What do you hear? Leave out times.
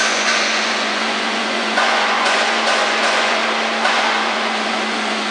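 Filter press plate shifter moving the filter plates, with clusters of knocks as plates strike one another over steady machinery noise.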